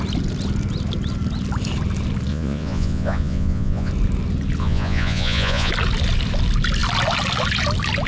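Water splashing and trickling, with scattered small splashes that grow busier and louder about halfway through, over a steady low rumble.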